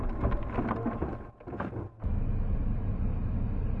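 Vehicle road noise picked up by a dashcam inside a moving car, with scattered clicks and knocks at first. It drops out briefly about one and a half seconds in, then runs on as a steadier, duller hum.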